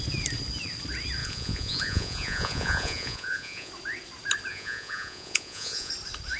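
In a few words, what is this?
bird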